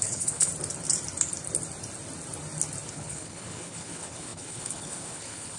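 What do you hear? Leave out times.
Samosas deep-frying in hot oil: a faint steady hiss.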